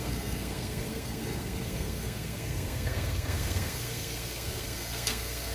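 Electric streetcar rolling along its street track, heard from inside its wooden cab: a steady low rumble of running noise, with one light click about four and a half seconds in.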